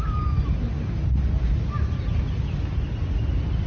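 Outdoor ambience with a steady low rumble on the microphone, two short faint animal calls, one near the start and one about two seconds in, and a single thump a little over a second in.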